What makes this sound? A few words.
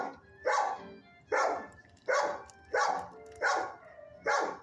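dog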